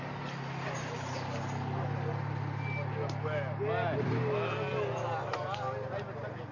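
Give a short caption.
Citroën 2CV's air-cooled flat-twin engine running steadily as the car pulls in.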